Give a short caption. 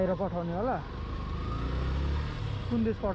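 Motorcycle engine running steadily under way, a low rumble mixed with wind and road noise as heard from the rider's seat.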